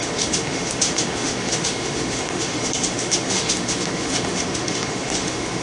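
African grey parrot nibbling a peeled banana, its beak making soft, irregular little clicks and wet smacks, with one sharper click about halfway through.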